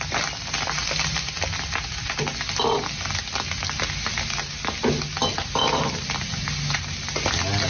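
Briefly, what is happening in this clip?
Sliced button mushrooms, onion and garlic frying in oil in a nonstick pan.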